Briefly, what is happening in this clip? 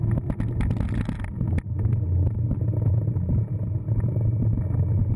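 A car driving, with steady engine and road noise dominated by a low rumble and a faint engine hum that shifts slightly in pitch.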